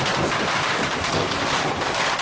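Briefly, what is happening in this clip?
Metal shelving, binders and stored equipment rattling and clattering during strong earthquake shaking: a dense, unbroken run of rapid knocks and rattles.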